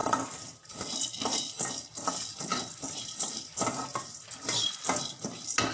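A perforated steel ladle stirring split dal as it roasts in a stainless-steel kadai: the lentils rattle and the ladle scrapes against the pan in repeated strokes, about three a second. The stirring stops suddenly at the end.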